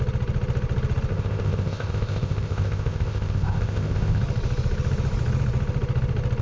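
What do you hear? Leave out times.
Motorcycle engine idling steadily.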